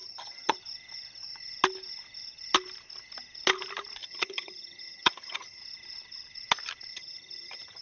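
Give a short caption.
Irregular sharp knocks and cracks of sticks being chopped and broken for a campfire, over a steady high chirring chorus of night insects.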